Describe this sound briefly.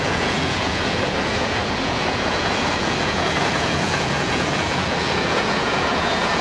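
Norfolk Southern freight cars (hoppers, gondolas and container cars) rolling past close by: a loud, steady rumble and clatter of steel wheels on the rails.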